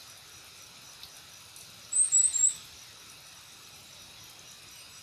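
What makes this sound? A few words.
bird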